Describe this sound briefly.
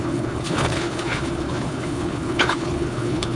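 A plastic bag crinkling over a hand while a dye-soaked sponge is rubbed in irregular strokes across a piece of leather, as oil dye is wiped on. A faint steady hum sits underneath.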